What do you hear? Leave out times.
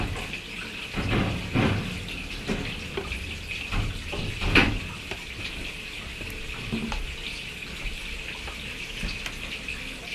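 Soft handling noises of wet air-dry clay: rubbing and pressing as two leaf shapes, glued with slip, are squeezed together.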